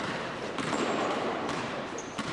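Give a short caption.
Live basketball play in a large sports hall: the ball bouncing on the court in repeated knocks, short squeaks of sneakers on the floor, and players' indistinct calls, all echoing in the hall.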